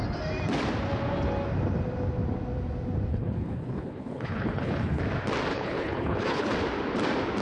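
Fireworks display: aerial shells and rising rockets going off in a continuous barrage of bangs and crackle. A sharp new burst comes about four seconds in, followed by a quick run of bangs.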